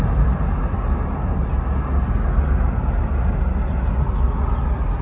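Steady low rumble of a car driving, heard from inside the cabin: engine and road noise.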